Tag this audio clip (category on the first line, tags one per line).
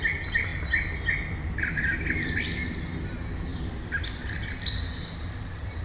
Soundscapes > Nature
data-to-sound
alice-holt-forest
modified-soundscape
Dendrophone
sound-installation
raspberry-pi
field-recording
weather-data
artistic-intervention
natural-soundscape
nature
phenological-recording
soundscape